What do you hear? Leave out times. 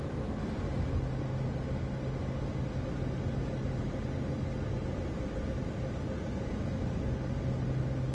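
Steady hum of a moving car's engine and tyres on the road, heard from inside the cabin.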